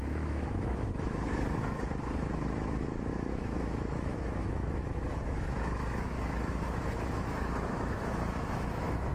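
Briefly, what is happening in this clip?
Yamaha XT660Z Ténéré's single-cylinder four-stroke engine running while the motorcycle is ridden, its note rising and falling with the throttle, over steady riding noise.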